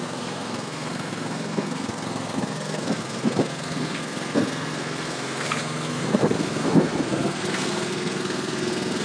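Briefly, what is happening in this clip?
Small boat engine running steadily.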